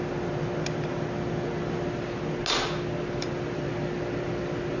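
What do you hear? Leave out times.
Hammer blows on hot iron on an anvil, straightening a forged oak-leaf piece.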